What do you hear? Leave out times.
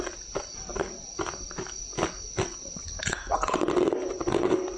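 Pieces of hard frozen coloured ice bitten and chewed close to a lapel microphone.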